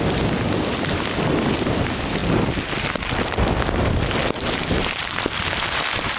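Heavy hurricane rain and gusting wind, a dense rushing hiss that swells and dips unevenly, with the wind buffeting the microphone and scattered sharp ticks of drops hitting it.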